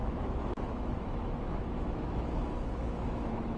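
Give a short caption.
Yamaha MT-25's 250 cc parallel-twin engine running under way at a fairly steady pitch, with a heavy rumble of wind and road noise on the microphone.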